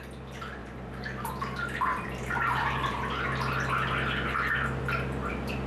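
Brine splashing and dripping in a cheese brine bath as round cheese wheels are moved and lifted out by hand, the liquid running off them back into the tank, over a steady low hum.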